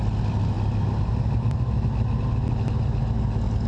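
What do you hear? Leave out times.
Car engine idling steadily close by.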